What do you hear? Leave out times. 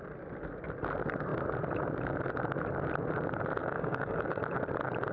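Steady wind noise on the microphone and road rumble from riding alongside slow traffic, with many small clicks and rattles.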